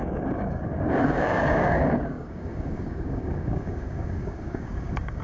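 Wind from the flight's airspeed buffeting the microphone of a paraglider's handheld camera, a steady low rumble, louder for about a second near the start.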